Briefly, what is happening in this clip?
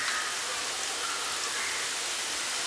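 Onion pakoras deep-frying in hot oil.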